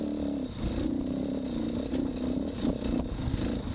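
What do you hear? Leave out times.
Dirt bike engine running close to the microphone, revving up and falling back over and over as it is ridden along a rough trail, with rattles and sharp knocks from the bike over bumps.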